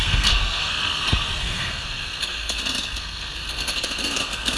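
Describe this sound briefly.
2013 KTM EXC 300 two-stroke enduro motorcycle with an FMF exhaust, heard from on board.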